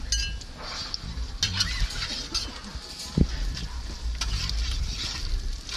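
Roti frying on a flat metal griddle, sizzling steadily, with a metal spatula scraping and clicking against the pan several times as the roti are folded and turned. A low rumble runs underneath.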